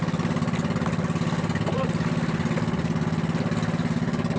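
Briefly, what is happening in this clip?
Engine of a motorised outrigger boat running steadily with a low hum.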